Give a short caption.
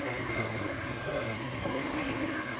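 Siemens Charger SC-44 diesel-electric locomotive standing with its Cummins QSK95 V16 diesel running steadily: a constant drone with several held tones and no revving.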